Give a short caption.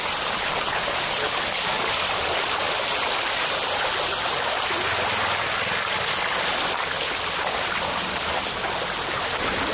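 Muddy floodwater rushing fast and churning through a flooded street in a steady rush of water.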